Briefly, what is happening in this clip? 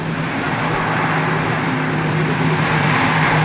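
Audi R8 e-tron electric sports car driving past.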